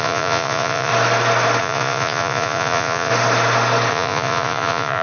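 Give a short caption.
Metal lathe running steadily with a constant hum while the bore of a spinning aluminium part is cut out.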